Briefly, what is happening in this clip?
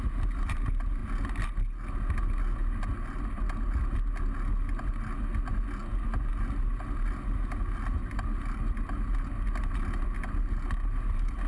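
Steady wind rumble on a bicycle-mounted camera's microphone while riding along a busy road, mixed with tyre and traffic noise.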